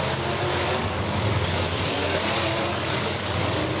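Several demolition derby cars' engines running and revving at once, a dense, steady din.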